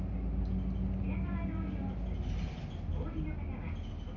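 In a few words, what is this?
bus engine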